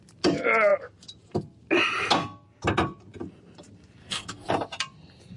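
Steel pry bar levering against the lower control arm to separate the lower ball joint: a string of irregular sharp metal knocks and clanks.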